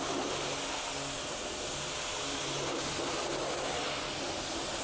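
Starq W8 2800-watt electric pressure washer running steadily, its motor humming under the hiss of a wide fan spray of water blasting against a car door panel and splashing off.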